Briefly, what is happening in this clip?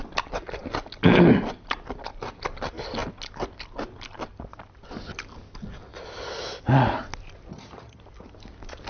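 Close-up eating sounds.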